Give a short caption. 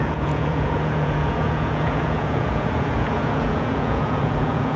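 Fireworks display heard from afar.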